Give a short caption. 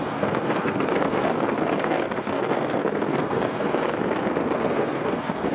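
Steady wind buffeting the microphone on the deck of a passenger ferry underway, over the even rush of the boat's running noise and water.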